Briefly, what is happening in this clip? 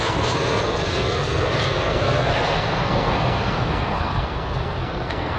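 Turbofan engines of a Boeing 737-800 (BBJ2) airliner on final approach, a loud, steady jet rush with a faint high whine.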